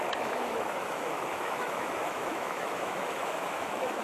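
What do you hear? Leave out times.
Steady rushing of a fast mountain stream running over rocks, close by.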